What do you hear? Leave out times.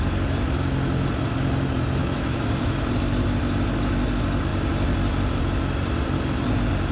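Suzuki GSF600 Bandit's carbureted inline-four engine idling steadily during a starter-fluid vacuum leak test at the carburetor intake boots, with a few short hisses of spray. Its idle mixture screws are set rich, at three turns out instead of the stock 1 7/8.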